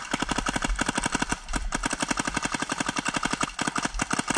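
Planet Eclipse MG100 paintball marker firing in rapid, evenly spaced strings of shots, with a few brief pauses between strings.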